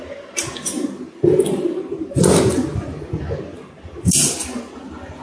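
Scissors cutting through the plastic packing straps on a cardboard box: a few separate sharp snips and rustles, the loudest about two and a half seconds in and just past four seconds.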